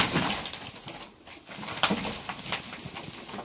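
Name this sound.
ferret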